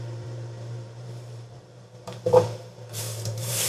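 An acoustic guitar's last chord dies away, then comes handling noise: a light knock on the guitar about two and a half seconds in, and a rubbing, brushing sound near the end.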